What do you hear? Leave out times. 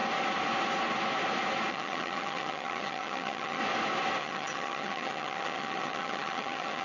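Mondial Gallic 16 metal lathe running steadily with a steel shaft spinning in the chuck: an even machine whine with several held tones over a steady rushing noise.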